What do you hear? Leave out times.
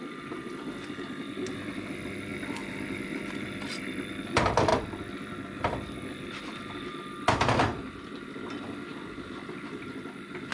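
Pancakes cooking in a non-stick frying pan on a gas ring, under a steady low hiss.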